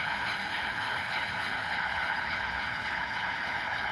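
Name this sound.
model locomotive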